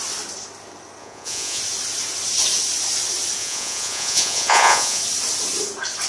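Tap water running into a bathroom sink, a steady splashing hiss. It drops away for about a second after the start, comes back, has a louder splash about four and a half seconds in, and stops shortly before the end.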